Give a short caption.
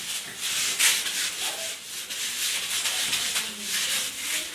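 Whiteboard duster rubbing across a whiteboard in repeated wiping strokes, erasing marker writing.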